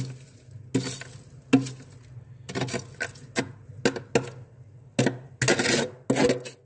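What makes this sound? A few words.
frost scraping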